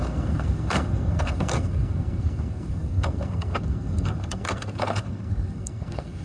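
Metal tongs clicking against the wire grate of a disposable foil-tray grill while the meat is turned: a scatter of sharp metallic clicks, the loudest right at the start and about half a second in, over a low steady rumble.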